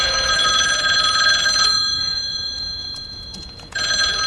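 Landline telephone ringing. One ring stops about two seconds in and dies away, and the next ring starts about four seconds in.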